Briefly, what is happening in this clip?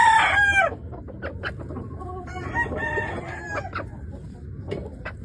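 Gamefowl roosters crowing again and again.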